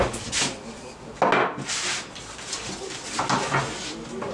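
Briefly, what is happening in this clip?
Metal baking tray knocking and clattering on a wooden table as thin pizza dough is pressed on it and lifted off.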